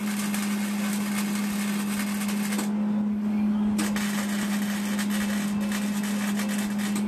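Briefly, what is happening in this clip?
Hobart MIG welder welding steel on a Jeep Cherokee XJ's floor pan: four bursts of crackling arc.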